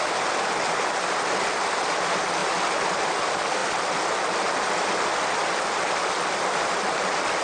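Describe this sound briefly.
Shallow stream running over rocks: a steady rushing of water that does not change.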